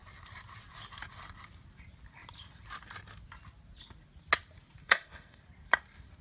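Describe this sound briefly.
Cleaver chopping raw chicken into pieces on a round wooden chopping board: sharp, irregular knocks of the blade into the wood. There are a few early on.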